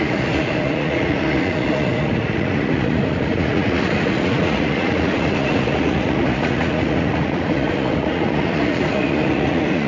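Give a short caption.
BNSF freight train rolling past, a steady, continuous run of wheel-on-rail noise from its cars.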